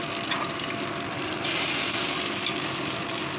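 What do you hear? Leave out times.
Tuna, egg and carrot patties sizzling as they fry in oil in a four-cup nonstick pan.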